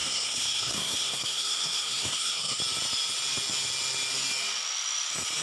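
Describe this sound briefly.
Enka Slim (LY-S1004) angle grinder grinding steel weld beads flat: a continuous loud, high grinding whine of the abrasive disc on the metal. The sound eases off briefly a few times as the disc's contact with the work lightens.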